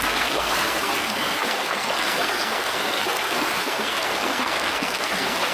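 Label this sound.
stream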